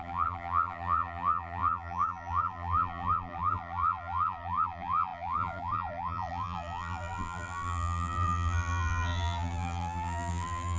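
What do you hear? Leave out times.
Emergency vehicle sirens.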